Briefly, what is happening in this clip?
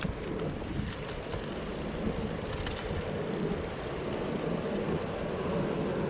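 Wind noise on the microphone and road rumble from a moving bicycle, a steady noise with a few sharp clicks.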